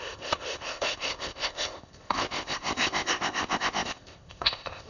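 Flat metal hand file rasping back and forth over a hardened instant-noodle-and-superglue patch on a clock case rim, levelling the repair. The quick strokes pause briefly about two seconds in, resume faster, and stop about four seconds in, followed by a single sharp tap near the end.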